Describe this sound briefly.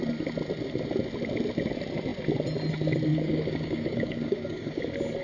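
Scuba diver's exhaled air bubbling from a regulator underwater: a dense, irregular gurgle that is strongest in the lower pitches.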